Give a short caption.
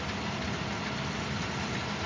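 John Deere combine's diesel engine idling steadily, with a constant low hum and a faint steady whine above it.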